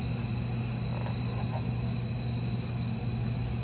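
Steady low hum with a faint steady high-pitched tone, the room's background noise, and a few faint rustles of a card being handled in its plastic sleeve.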